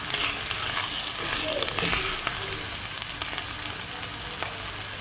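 Pork pieces sizzling faintly in hot oil in a clay pot, with many small crackling pops, while a wooden spoon stirs and scrapes through the meat.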